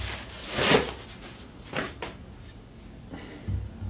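Handling noise of a new guitar neck being slid out of its white wrapping: a few short, fairly quiet rustles of the wrapping, then a soft bump near the end as the neck meets the cloth-covered table.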